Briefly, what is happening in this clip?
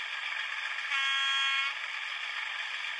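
Model Class 37 diesel locomotive and its hopper wagons running along model track with a steady rattling and clattering.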